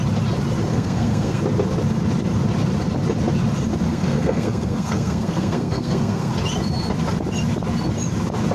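Wulai trolley train running on its narrow-gauge track, heard from on board: a steady low rumble of wheels on the rails with scattered clicks. A few brief high wheel squeaks sound on the curve.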